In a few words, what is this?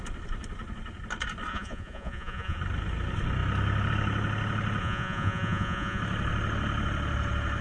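boat engine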